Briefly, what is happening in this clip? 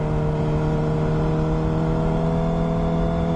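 Sport bike's inline-four engine running at highway speed under wind rush.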